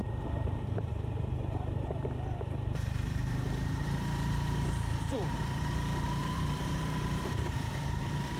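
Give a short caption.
A motorcycle engine running steadily at low speed, a continuous low hum.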